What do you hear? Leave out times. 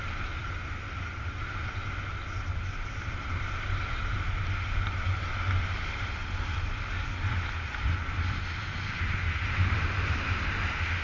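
Wind rushing over the microphone of a camera worn by a paraglider pilot in flight: a steady low buffeting rumble with a hiss above it.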